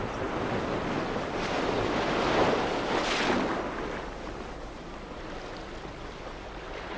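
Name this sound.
waves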